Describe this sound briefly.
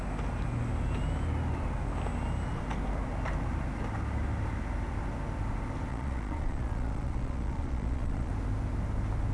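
RC airplane taxiing on pavement, heard through its onboard FPV camera's microphone as a steady low rumble with hiss.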